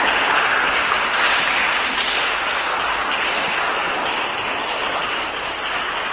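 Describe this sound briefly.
Audience applauding.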